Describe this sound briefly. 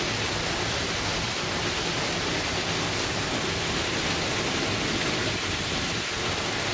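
Small waterfall pouring down a rock face and splashing into the sea, a steady rush of falling water.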